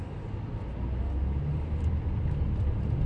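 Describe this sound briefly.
Car noise heard from inside the cabin.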